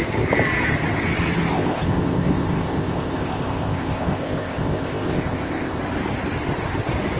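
Steady rumbling city ambience with wind buffeting the microphone.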